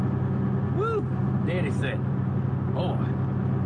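Steady low drone of a pickup truck's engine and road noise heard inside the cab while driving, with a few short vocal sounds from the driver.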